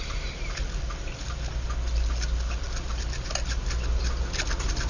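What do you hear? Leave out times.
Tiny toy chocolate chips shaken from a small shaker container onto a toy plate.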